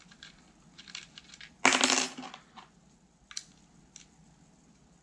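Allen key clicking faintly in the screws of an iOptron SkyGuider Pro's housing as they are loosened. About one and a half seconds in comes a short, loud metallic clatter that rings for about half a second, followed by a few more light clicks.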